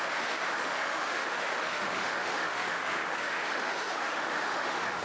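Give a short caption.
Audience applauding, a steady round of clapping from a room full of people.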